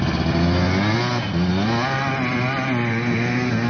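Yamaha Blaster YFS200 quad's two-stroke single-cylinder engine through an FMF full exhaust, ridden hard, its note rising and falling over and over as the throttle is worked, with a dip a little over a second in.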